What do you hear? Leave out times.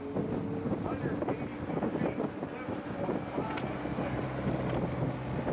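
Antique farm tractor engine working hard under load as it drags a weight-transfer pulling sled, with a rough, steady engine note.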